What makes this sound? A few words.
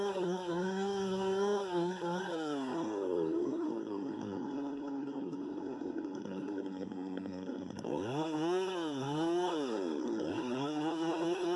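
chainsaw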